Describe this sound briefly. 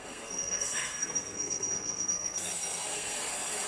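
Automatic paper dona (bowl) making machine running as its die presses foil-laminated paper into 8-inch bowls.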